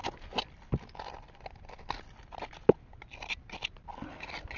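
Irregular crunching and clicking of riverbed gravel and stones being dug through and moved by hand, with one sharp knock of stone on stone a little before three seconds in.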